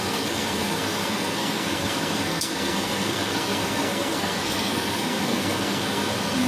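Steady fan-like hiss in a forge workshop, with a single sharp metallic clink about two seconds in as the pliers and hot iron rod are worked around a steel bar in a vise, and a soft low knock near the end.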